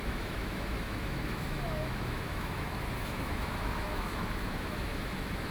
Beitou, Taipei City - Next to the park
in the niu-rou-mian shop, Next to the park, Traffic Sound, Binaural recordings, Zoom H4n + Soundman OKM II